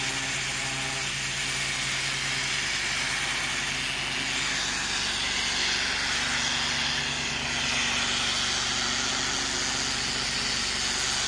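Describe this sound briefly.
A pressure washer's engine runs steadily under the hiss of the high-pressure water jet hitting a brick wall.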